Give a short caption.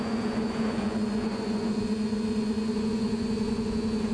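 TBS Discovery quadcopter's electric motors and propellers running steadily in flight, heard from its onboard camera.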